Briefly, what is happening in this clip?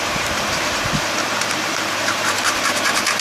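Pencil scratching marking lines on wood.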